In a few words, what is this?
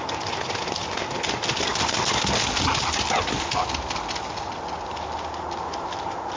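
dog footsteps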